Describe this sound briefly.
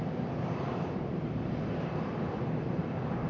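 Boeing 737-800's CFM56-7B turbofan engines running at low taxi thrust as the airliner taxis past.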